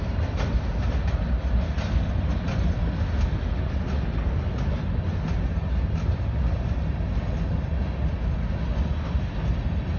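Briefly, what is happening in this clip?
Long CSX freight train of covered hopper cars rolling slowly past, a steady low rumble of wheels on rail.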